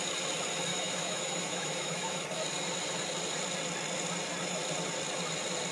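Bench drill press running steadily, its bit cutting into a steel bar, with a steady high whine.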